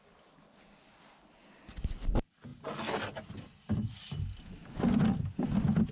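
Kayak paddling: a run of paddle strokes from about two and a half seconds in, with splashes and knocks of the paddle against the plastic hull roughly one to two a second, after a quiet first half.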